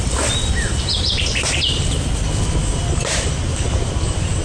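Birds chirping a few times around the middle, over a steady low rumble and a few sharp clicks.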